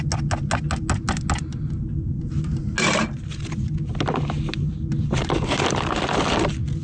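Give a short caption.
Foil MRE food pouches being torn open and crinkled by hand: a long run of small irregular crackles and rustles.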